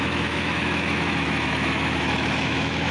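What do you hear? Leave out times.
Sonalika DI-50 RX Supreme tractor's diesel engine running steadily under load as it pulls a tillage implement through wet ground.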